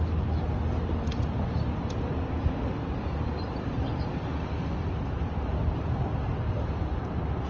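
Steady low rumble of road traffic on the bridge overhead, with one sharp crack nearly two and a half seconds in: a driver striking a golf ball off the tee.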